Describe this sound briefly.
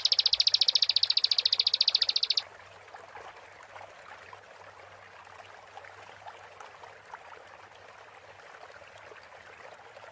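Bar-winged prinia (ciblek) giving a loud, rapid, high-pitched trill.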